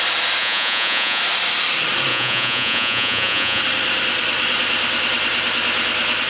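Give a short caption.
Three short beeps.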